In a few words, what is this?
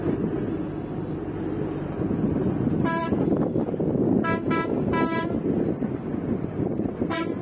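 vehicle horn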